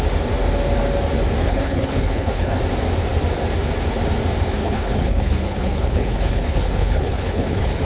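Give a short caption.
Cabin sound of a moving MAN A95 double-decker bus: a steady low drone from the diesel engine and driveline, with road rumble.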